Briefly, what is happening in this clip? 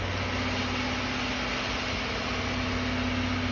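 JNR DE10 diesel locomotive's V12 diesel engine running steadily at low revs, a deep even hum as the locomotive creeps along at walking pace.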